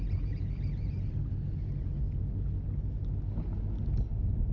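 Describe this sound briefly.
Fishing boat's engine running with a steady low rumble.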